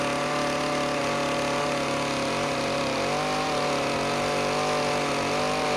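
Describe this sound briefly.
Gas chainsaw running at high revs, cutting lengthwise along a log.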